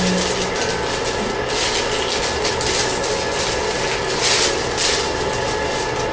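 Clear plastic packaging crinkling and rustling in short bursts as a disposable face mask is unwrapped, over a steady faint hum.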